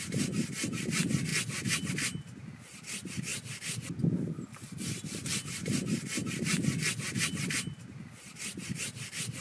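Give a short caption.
Hand saw cutting through a cedar log in quick, even push-pull strokes, in several runs with short pauses between them.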